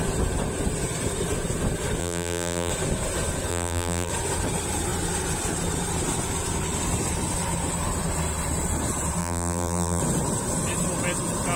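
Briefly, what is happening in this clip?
Turboprop engine of an Air Tractor fire-fighting aircraft idling steadily while it is refuelled, with a constant high turbine whine over a low hum.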